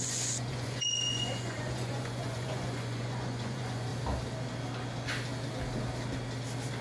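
Background room noise with a steady low hum. About half a second in, a single short, bright ding rings out and fades within half a second.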